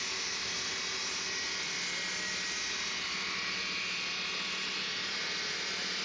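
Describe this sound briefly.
Automatic bridge saw's diamond blade cutting through a stone slab under water spray: a loud, steady, high grinding hiss with a faint low hum underneath.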